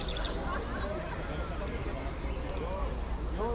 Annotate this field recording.
20:45 Brno, Lužánky, (remote microphone: AOM5024/ IQAudio/ RasPi2)